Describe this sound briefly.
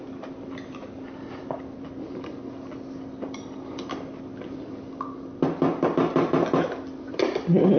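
Plastic cup, spoon and dishes handled on a high-chair tray: faint scattered clicks over a low steady hum.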